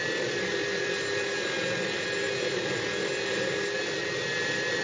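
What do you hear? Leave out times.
A few faint clicks.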